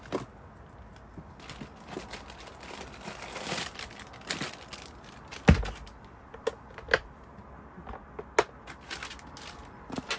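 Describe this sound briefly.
Scattered clicks and knocks as items are handled and set down.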